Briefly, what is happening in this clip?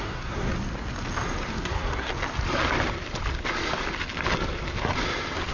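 Mountain bike ridden over dirt: steady tyre and wind rumble on the microphone, with scattered clicks, knocks and rattles from the bike.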